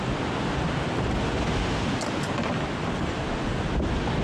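Steady wind and sea noise on an open boat, with a few faint clicks and a short low knock about four seconds in.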